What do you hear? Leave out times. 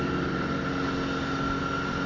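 Semi-rigid dive boat's engine running at speed, a constant whine over the rush of spray and wind along the hull.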